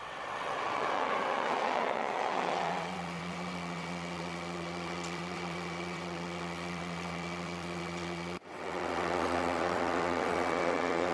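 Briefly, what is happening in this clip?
A diesel-hauled rail milling train approaches.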